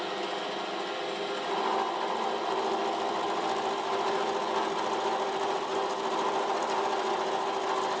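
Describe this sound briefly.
Small milling machine running.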